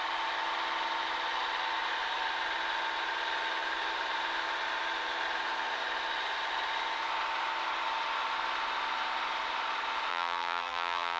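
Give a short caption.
Cessna 140A's single piston engine and propeller droning steadily in the cockpit, an even hum with a strong tone near 1 kHz and little bass.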